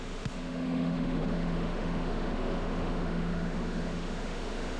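Steady mechanical hum with a low drone, broken by a single sharp click about half a second in.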